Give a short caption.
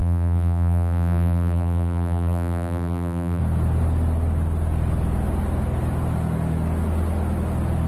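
Narrowboat's diesel engine running steadily at cruising speed, a constant low drone, heard inside a stone canal tunnel.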